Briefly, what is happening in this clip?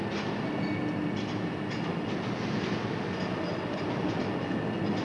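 Overhead cranes in a large shipbuilding hall working while a ship hull section is turned over: a steady mechanical hum and rumble, with brief high squeals now and then, echoing in the hall.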